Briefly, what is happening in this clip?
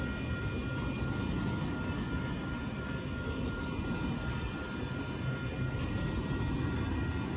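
Double-stack intermodal well cars of a Union Pacific freight train rolling by: a steady rumble of steel wheels on rail with scattered clanks, and a steady high-pitched ringing note over it throughout.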